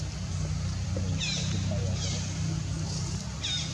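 Three short, high chirping calls, each falling in pitch, over a steady low hum.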